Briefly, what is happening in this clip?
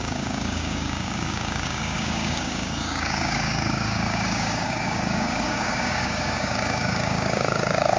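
Airbus H135 P3+ air ambulance helicopter's twin turbines and main rotor running loud and steady on the pad.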